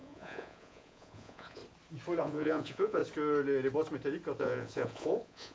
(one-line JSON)
{"title": "Le Bourg, Le Mage, France - Girouettier", "date": "2014-02-06 14:33:00", "description": "Enregistrement dans l'atelier de Thierry Soret, Girouettier, Le Mage dans l'Orne. Dans le cadre de l'atelier \"Ecouter ici ) ) )\". Enregistreur Zoom H6 et paire de micros Neumann KM140.", "latitude": "48.51", "longitude": "0.80", "timezone": "Europe/Paris"}